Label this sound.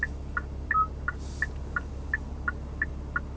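turn signal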